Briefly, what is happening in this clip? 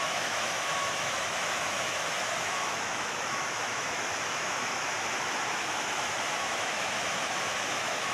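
Water pouring over a low concrete dam spillway and tumbling down a rocky cascade: a steady, even rush.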